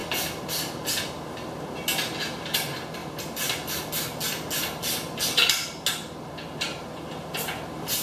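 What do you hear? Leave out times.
Socket ratchet clicking in runs of sharp, evenly spaced clicks as it is worked back and forth, tightening the nylon lock nuts on the bolts of a steel hitch cargo carrier.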